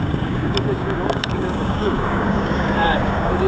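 Wind buffeting the microphone of a body-worn camera outdoors, a steady low rumble, with faint voices in the background toward the end and a single sharp click about a second in.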